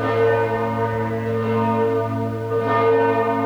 Recorded from my bedroom window at the Hotel Ochsen at 7am.
Wil, Switzerland, 20 May